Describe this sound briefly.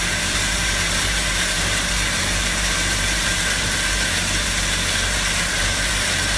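İZTES 220 high-speed band saw cutting through a solid round metal bar: a steady low machine hum.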